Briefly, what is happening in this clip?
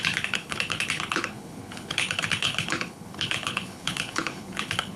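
Fast, continuous typing on an Endless 80 tenkeyless mechanical keyboard: rapid runs of keystrokes broken by several short pauses.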